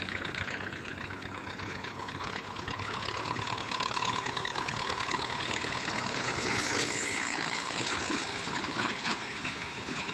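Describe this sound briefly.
Diesel farm tractors working the field: a Fiat 640 pulling a laser land-leveling scraper and a Belarus 510 pulling a disc harrow.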